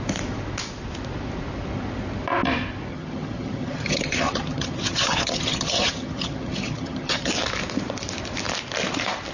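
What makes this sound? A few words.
plastic wrap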